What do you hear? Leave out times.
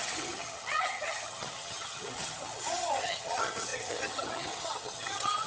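A person dropping off a rope swing into a river.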